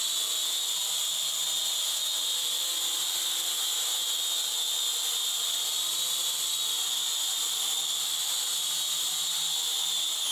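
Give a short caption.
Corby CX017 Zoom Ultimate mini quadcopter's motors and propellers.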